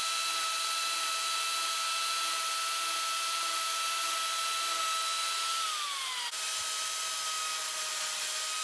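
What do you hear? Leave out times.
Arbortech Mini Pro power carver running with a steady high whine as its cutter texturing wheel cuts into a wooden board.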